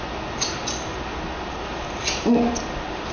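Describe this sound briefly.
Hair-cutting shears snipping through thick curly hair, a few short sharp snips spread out.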